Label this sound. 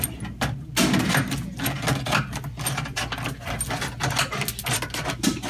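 duct crimper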